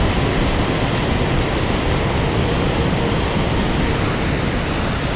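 Steady, loud rush of falling water, an even noise that stays much the same throughout and is heaviest at the low end.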